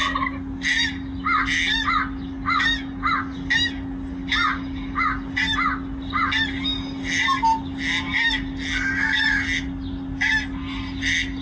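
Recorded bird calls played through a smartphone speaker: a dense run of short, repeated calls, about two a second, over a steady low hum.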